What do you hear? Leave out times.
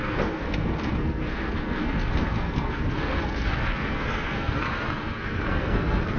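Wind buffeting the microphone over the rumble of mountain-bike tyres on a hard-packed dirt trail, ridden fast downhill, with a few short rattles and clicks from the bike.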